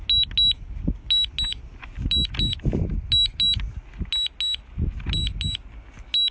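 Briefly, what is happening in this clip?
A drone controller sounding warning beeps during the DJI Mavic Air's forced landing.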